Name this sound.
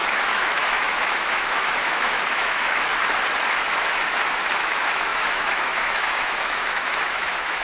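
applause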